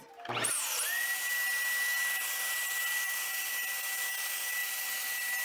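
Eureka AirSpeed All Floors vacuum cleaner switched on about half a second in, its motor whine climbing quickly and then running steady and high over a loud rush of suction air through the brush attachment.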